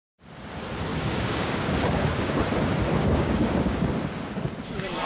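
Heavy rain with a deep rumble of thunder, fading in after about a second of silence and loudest around three seconds in.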